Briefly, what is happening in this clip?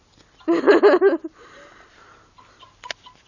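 Backyard hens calling.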